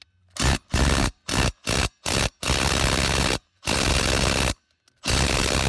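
Milwaukee brushed cordless impact driver hammering on a tractor wheel lug nut in repeated trigger bursts: several short bursts, then longer runs of about a second each.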